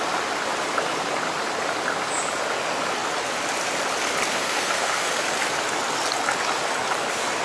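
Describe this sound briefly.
A stream running over bedrock: a steady rush of flowing water, with a few faint small ticks.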